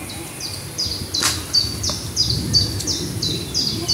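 A faint bird calling, repeating one short high note about three times a second. A single sharp click comes about one and a half seconds in.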